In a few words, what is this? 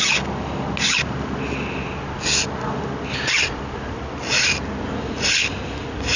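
file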